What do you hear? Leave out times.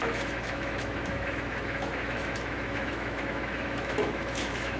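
DVD cases and wrapping film being handled at a DeltaWrap 200 overwrapping machine: five short knocks and clicks over a steady hum.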